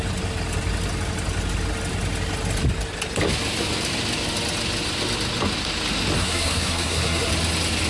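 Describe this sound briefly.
Hyundai Porter truck's 2.5-litre four-cylinder diesel engine idling with a steady low rumble. A few sharp clicks or knocks stand out.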